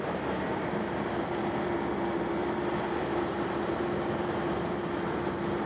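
Steady running noise of an engine or machinery nearby, with a steady hum coming in about half a second in.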